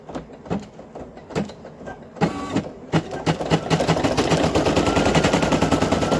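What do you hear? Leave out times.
Brother PE800 embroidery machine stitching the small squiggly detail lines.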